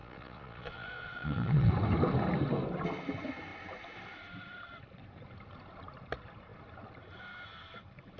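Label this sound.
scuba bubbles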